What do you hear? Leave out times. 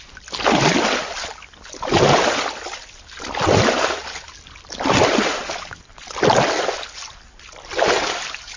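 Water sloshing in a steady rhythm.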